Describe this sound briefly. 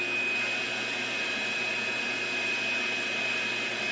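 Vacuum cleaner motor switched on and running with a steady high whine, drawing air through a homemade vacuum-forming box to pull a heated plastic sheet down over the form.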